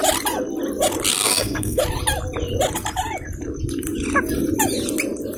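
A feeding flock of rose-ringed parakeets giving short, squeaky chirps and calls on and off, with one harsher screech about one and a half seconds in, over a low steady background rumble.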